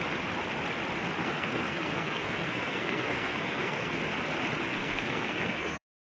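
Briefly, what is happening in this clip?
Small creek running steadily, an even rushing of water.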